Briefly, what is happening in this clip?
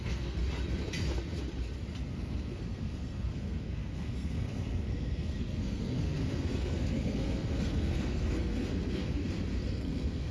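Freight cars rolling past close by: a steady low rumble of steel wheels on rail, with irregular clicks and clacks as the wheels cross the rail joints.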